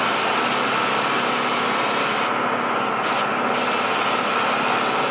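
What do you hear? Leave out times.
John Deere tractor's diesel engine running steadily under load while working a field, heard from the driver's seat.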